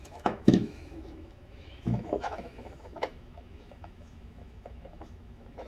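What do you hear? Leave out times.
Handling noises from hot-glue crafting: a few short knocks and scrapes as rhinestone trim is pressed onto a flexible plastic shade and a hot glue gun is put down on the table.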